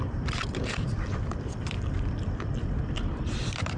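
Chewing and crunching of food close to the microphone: irregular small crunches and clicks over a low steady rumble.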